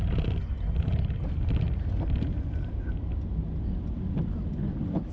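Mercedes car driving on a wet road, heard from inside the cabin: a steady low rumble of engine and tyres, with scattered faint ticks and one sharp tick near the end.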